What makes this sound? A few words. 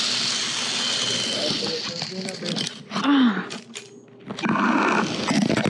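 zip line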